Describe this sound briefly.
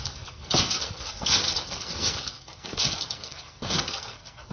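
Trampoline being bounced on.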